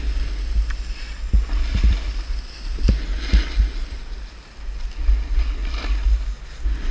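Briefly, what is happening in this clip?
Snowboard sliding and carving on snow, with wind buffeting the body-mounted camera's microphone: a steady low rumble with swishes of snow each time the board turns.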